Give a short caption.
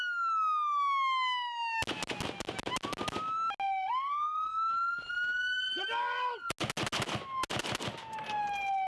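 Police car siren sounding, cycling between long wails that rise and fall slowly in pitch and stretches of fast pulsing.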